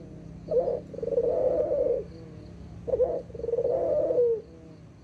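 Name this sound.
dove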